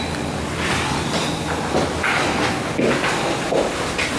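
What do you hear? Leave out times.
Scattered soft knocks and handling noise.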